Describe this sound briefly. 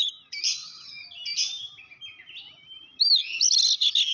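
Male oriental magpie-robin singing loudly and continuously: long, varied phrases of quick whistles, slurred notes and chirps, broken by short pauses.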